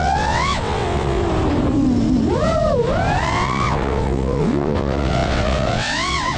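Brushless motors of a GEPRC Mark5 FPV quadcopter whining under a rush of air. The pitch swoops up and down with the throttle: a sharp rise and drop under a second in, another around three seconds, a climb near five seconds, and a quick high punch near the end.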